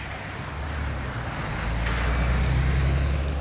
bus is leaving without man